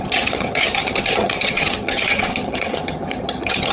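A paper sachet of instant yeast being tapped and shaken over a glass bowl as the granules pour out: an irregular run of light ticks and rustles, several a second.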